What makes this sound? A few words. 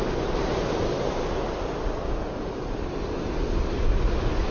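sea waves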